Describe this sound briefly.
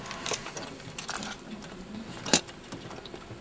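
Guinea pig drinking and chewing at the tip of a syringe, faint wet smacking with scattered small clicks and a few sharper ones.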